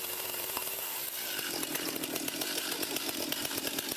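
Chainsaw engine running. About a second in its note shifts and it runs faster, with a dense rapid rattle.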